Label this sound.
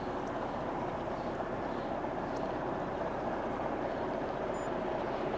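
train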